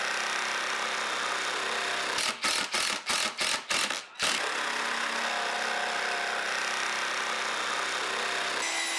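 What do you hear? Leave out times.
Woodshop power tools in quick succession: a bench grinder sharpening a steel turning tool, a band saw cutting a hardwood board, and a table saw. Each machine sound changes abruptly to the next.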